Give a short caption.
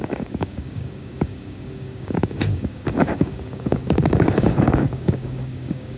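Handling noise as a phone camera is carried: scattered clicks and knocks.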